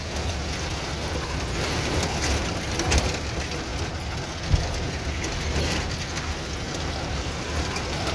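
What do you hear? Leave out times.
A vehicle driving over a rough brick-paved track, heard from on board.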